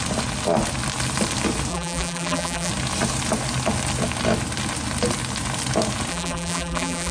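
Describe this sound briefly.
Beaten egg sizzling in oil in a nonstick wok, with scattered scrapes and taps of a spatula against the pan as the egg is scrambled.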